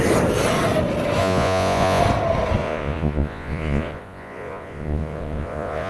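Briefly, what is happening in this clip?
Arrma Outcast 8S 1/5-scale RC car's brushless electric motor whining as it drives across the beach sand, the pitch rising and falling with throttle.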